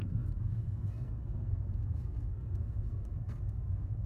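Steady low rumble of a moving car heard from inside the cabin: engine and road noise with no sharp events.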